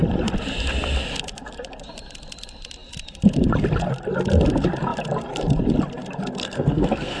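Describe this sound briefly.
Scuba regulator breathing underwater.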